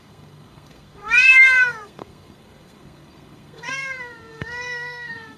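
Cat meowing three times: one loud, arching meow about a second in, then two more back to back near the end, the second one longer and slightly falling.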